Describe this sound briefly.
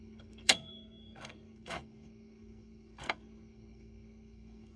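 ATV winch drum free-spooling with its clutch pulled out, the cable drawn off by hand in about eight pulls, each pull a short whirring rush from the spinning drum; a few light clicks follow.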